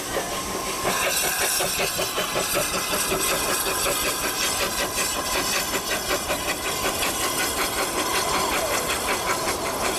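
Narrow-gauge steam locomotive Excelsior and its passenger carriages passing close, with a steady hiss of steam. From about a second in there is a quick, even run of knocks, about four or five a second, as the train draws alongside.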